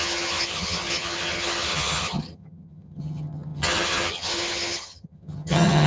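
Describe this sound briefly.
Angle grinder with a sanding disc abrading a wooden ipe axe handle, in three runs separated by two short quiet gaps.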